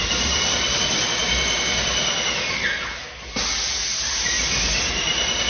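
Paint spray gun spraying paint onto drywall: a loud, steady hiss with a whine that falls away as each pass ends. There are two long passes, with a short break about halfway.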